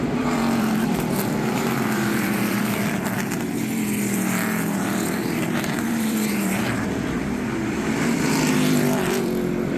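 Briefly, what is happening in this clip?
A field of ARCA V8 stock cars racing on a short oval, several engines at once. Their engine notes rise and fall over and over as the cars pass and circle the track.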